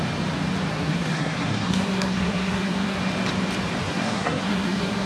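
A steady low mechanical hum with a few faint ticks.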